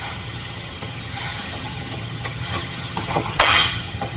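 Hand screwdriver turning a bolt into a cam lock nut in a wooden table rail: a few light clicks, then a sharper click about three and a half seconds in, over a steady low hum.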